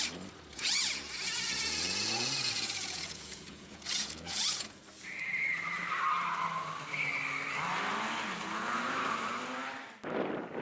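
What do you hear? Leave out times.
Lada 2101 rally car's four-cylinder engine revving hard, its pitch rising and falling repeatedly.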